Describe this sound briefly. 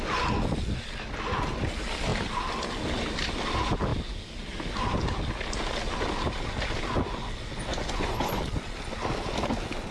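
Wind buffeting the microphone while a hardtail mountain bike is ridden fast down a rough trail. Tyres on dirt and repeated knocks and rattles come from the bike over the bumps.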